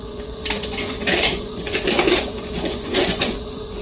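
Clicks and rustles of plastic toy parts being handled, in several short bursts, over a faint steady hum.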